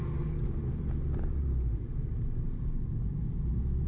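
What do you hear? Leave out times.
Mitsubishi Lancer Evolution IV's turbocharged 4G63 four-cylinder running at low revs, heard from inside the cabin as the car rolls along slowly.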